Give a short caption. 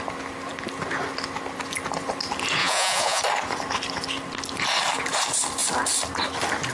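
Close-miked eating of a large red prawn: small crackles and clicks of the shell being pulled apart.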